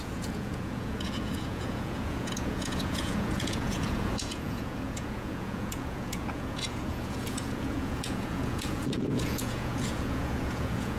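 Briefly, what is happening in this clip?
Sharp plastic clicks and taps of a Logitech G Pro Wireless mouse's shell and parts being fitted back together and handled during reassembly.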